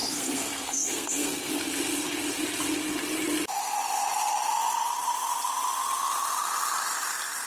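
Water poured from a plastic watering can into the filler pipe of a rocket-stove boiler. About halfway through, the sound changes abruptly and a note rises slowly as the boiler fills.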